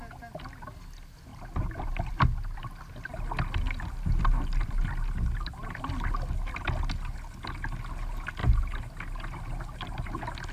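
Water splashing and slapping against a plastic sit-on-top kayak as it is paddled, with a few sharper splashes, over wind rumbling on the microphone. It cuts off abruptly near the end.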